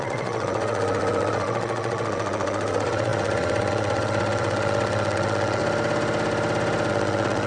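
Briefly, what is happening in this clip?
BERNINA L 890 serger sewing a pin tuck at a steady speed.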